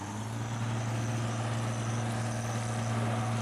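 Police water-cannon truck engine running: a steady low hum that sets in under half a second in and holds, over a dense street noise.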